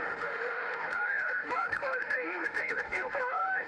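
Another station's voice transmission coming through the speaker of an HR2510 radio on 27.085 MHz: loud, narrow-band and heavily processed voice over steady hiss, too garbled to make out words.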